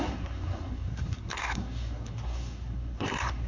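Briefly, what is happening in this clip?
Sharp snaps and slaps from a karate form's punches, kicks and stances, about a dozen irregularly spaced strikes, over a steady low hum of the room.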